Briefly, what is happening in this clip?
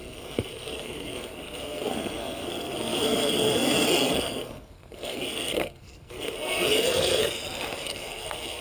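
RC scale crawler's Holmes Hobbies 27-turn brushed motor and geared drivetrain running in bursts as its tyres scrape and grind over sandstone, louder in stretches, with a few sharp knocks along the way.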